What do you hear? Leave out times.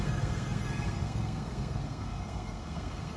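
A convoy of Tata trucks hauling combine harvesters drives past, their diesel engines and tyres making a steady rumble.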